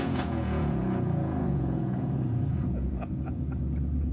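2018–21 Mustang GT's 5.0 V8 running with its mufflers cut off and the resonators deleted. It comes down from a rev in the first couple of seconds and then settles into a steady, loud idle.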